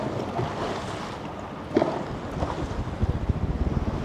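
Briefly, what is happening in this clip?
Wind buffeting the microphone and choppy waves slapping against the hull of a small jet boat, with irregular splashes.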